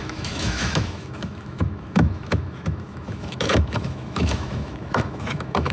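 Plastic pry tool clicking and scraping against the lower dashboard trim panel of a 10th-gen Honda Accord, with sharp snaps as the panel's retaining tabs work loose. Several separate clicks, the loudest a little past five seconds in, and a short scrape just after half a second in.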